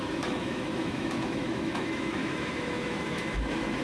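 Baxi Duo-tec combi boiler running just after being switched on: a steady hum from its fan and pump with a faint steady tone. A few light clicks of a screwdriver on the panel screw, and a short low thump near the end.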